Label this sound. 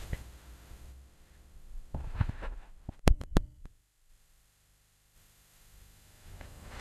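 microphone switch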